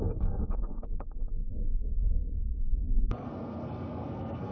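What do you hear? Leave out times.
An explosion on the deck of a speeding target boat, picked up by a camera on board.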